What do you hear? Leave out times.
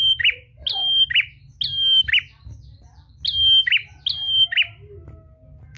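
Caged prenjak, a rufous-crowned tailorbird, calling loudly with repeated sharp notes that each drop steeply in pitch.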